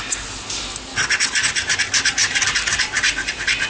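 Rapid back-and-forth scratching on a paper lottery scratch card, rubbing off the silver coating to uncover the prize underneath. It starts about a second in.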